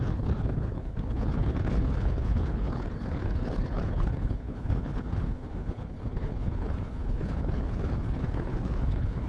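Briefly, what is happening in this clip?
Wind rushing over the camera microphone on a moving Suzuki DL650 V-Strom motorcycle, with its V-twin engine running beneath.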